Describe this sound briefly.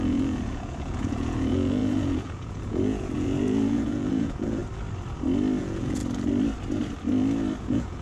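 Dirt bike engine heard from on the bike, revving up and down in repeated short bursts of throttle with brief let-offs between them.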